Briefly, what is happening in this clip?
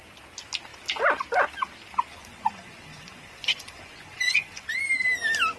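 Newborn puppies whimpering and squeaking while nursing: short high-pitched squeals, several sliding down in pitch, come in scattered bouts.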